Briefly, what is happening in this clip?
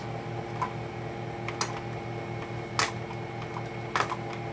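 Irregular small clicks and taps of hands working on a plastic battery-operated toy robot, fitting batteries into its battery compartment.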